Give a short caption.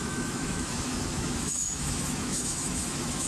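Plasser & Theurer PLM 07-275 switch tamping machine's diesel engine running steadily as the machine rolls slowly along the rail.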